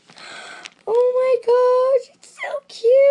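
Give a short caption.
Package wrapping crinkling and tearing as it is ripped open by hand.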